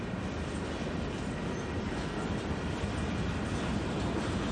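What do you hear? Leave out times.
Union Pacific freight train rolling past, its cars making a steady, loud rolling noise with faint high tones over it.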